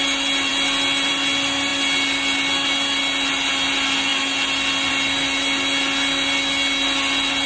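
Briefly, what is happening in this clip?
Electric mixer grinder blending apple pieces in its jar, the motor running at a loud, steady whine.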